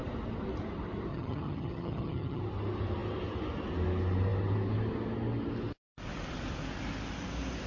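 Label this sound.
car engine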